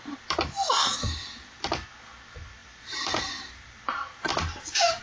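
A computer mouse and keyboard clicking, a handful of scattered, irregular clicks and light knocks, with a brief faint noise between them about a second in and again near the end.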